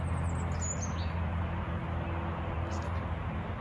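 A small bird gives several short, high chirps in the first second or so, over a steady low outdoor rumble.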